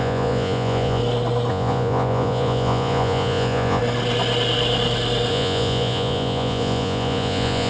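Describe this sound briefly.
Drill press running steadily with a sandpaper drum bit, grinding the rough base edge of a split turkey feather held in a grinding jig, trimming it to a level, square edge for gluing to an arrow shaft.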